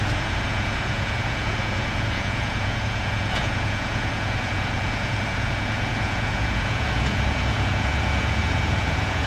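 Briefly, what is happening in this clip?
Crane truck's engine running steadily, with a thin high whine from the crane's hydraulics.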